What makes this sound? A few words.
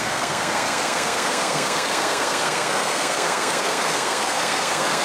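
river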